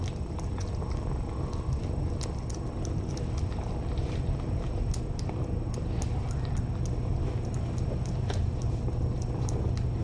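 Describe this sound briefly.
Cat purring in a steady low rumble, with many small faint clicks of kittens eating from a plate.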